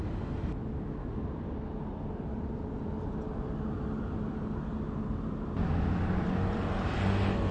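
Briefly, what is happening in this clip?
Road traffic noise: cars and buses running on a multi-lane street, with a steady low rumble.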